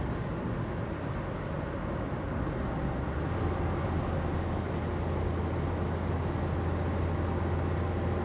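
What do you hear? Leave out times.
Cabin noise inside a moving Toyota Noah minivan: a steady low engine drone over road and tyre noise.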